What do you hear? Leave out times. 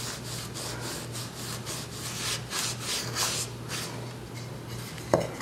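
Cloth rubbing oil into a wooden spoon.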